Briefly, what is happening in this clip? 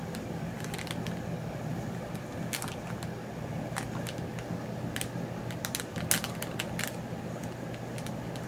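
Handling of a metallic anti-static bag and a circuit board in its cardboard box: scattered crinkles and light clicks in small clusters, over a steady low hum.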